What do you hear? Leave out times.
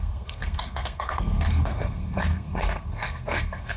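Wooden stick scraping and crumbling pressed makeup highlighter powder in its small plastic pan: an irregular stream of crisp scratching and crunching clicks.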